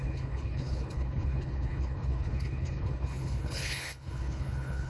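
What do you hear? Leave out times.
Norfolk Southern and Union Pacific diesel-electric locomotives passing at low speed with a steady low engine rumble and light clicking from the wheels on the rails.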